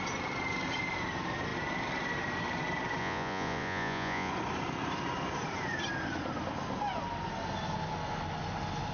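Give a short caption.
Caterpillar D10N crawler dozer push-loading a Caterpillar 631E wheel tractor scraper, both diesel engines running hard under load.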